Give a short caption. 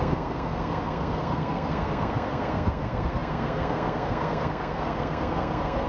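KiHa 47–based diesel railcar standing at the platform with its engine idling: a steady machinery rumble with a constant hum.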